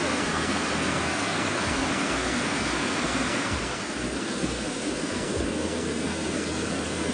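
Small waterfall cascading over rock into a pool: a steady rushing of water, a little softer from about three and a half seconds in.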